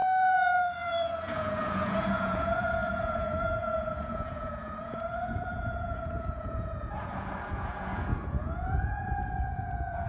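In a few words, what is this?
siren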